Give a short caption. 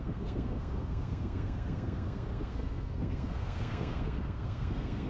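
Strong wind buffeting the microphone over the rush of sea water around a boat, with a low rumble underneath.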